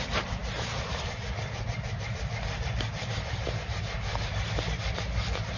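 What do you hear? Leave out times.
A knife blade digging and cutting into dry soil and roots around a eucalyptus seedling: repeated short scraping and cracking strokes.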